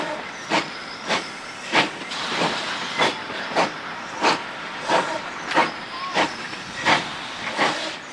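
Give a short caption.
Narrow-gauge 4-6-0 steam locomotive #168 working steadily.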